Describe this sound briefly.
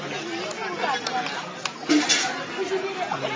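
Several people chattering at once, voices overlapping.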